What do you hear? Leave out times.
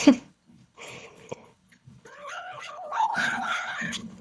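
Siamese kitten vocalising while eating chocolate from a hand.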